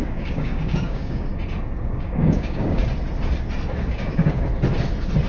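Inside the saloon of a Class 375 Electrostar electric multiple unit under way: a steady low running rumble with irregular clicks and knocks from the wheels over the track at a junction.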